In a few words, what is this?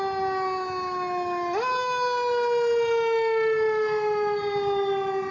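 fire truck siren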